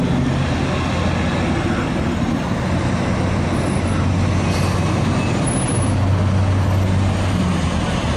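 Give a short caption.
Road traffic with semi trucks and cars moving through an intersection.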